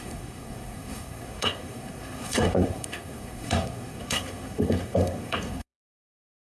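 Thin metal tongs clicking and tapping against a metal financier pan and the cakes as baked financiers are lifted out of their moulds: about eight sharp, irregular clicks, some in quick pairs.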